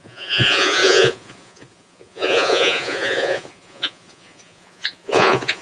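Rotary cutter blade rolling through folded cotton along an acrylic ruler, two cuts of about a second each with a crunching rush, then a sharp knock about five seconds in as the cutter is set down on the cutting mat.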